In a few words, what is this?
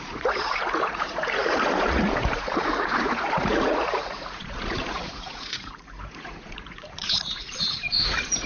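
creek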